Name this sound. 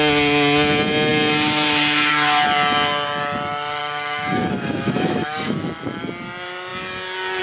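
model airplane engine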